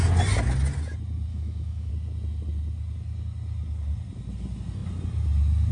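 Off-road rock crawler's engine running at low speed as it crawls up rock, a steady low rumble that drops back after about a second and swells again toward the end.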